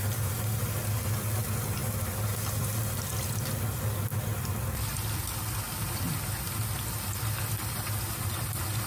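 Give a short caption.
Hot oil sizzling and bubbling as battered tempura and onion-and-carrot kakiage fritters deep-fry in a pan, over a steady low hum.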